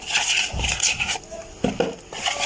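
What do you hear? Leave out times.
A hand mixing dry wheat flour and ground sesame for sellou in a plastic bowl: soft irregular rubbing and scraping of powder against the bowl, with a few brief louder bumps.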